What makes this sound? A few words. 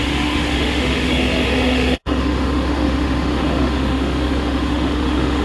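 fire engine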